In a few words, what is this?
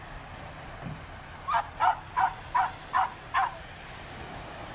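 dog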